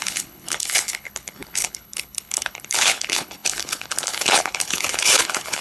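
Foil Pokémon card booster pack wrapper crinkling and being torn open by hand. Sparse crackles at first, then a denser, louder run of crinkling from about two and a half seconds in.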